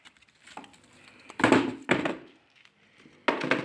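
Wood chips and offcuts clattering into the plastic bed of a toy dump truck: a loud burst about one and a half seconds in and a shorter one near the end.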